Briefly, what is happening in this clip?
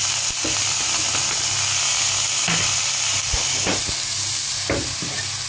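Diced speck, onion and garlic sizzling in a stainless steel skillet with no oil.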